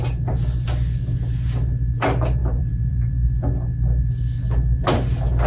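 Knocks and clatters of a small metal-framed desk being handled and fitted together, a sharp one about two seconds in and a couple more near the end, over a steady low hum.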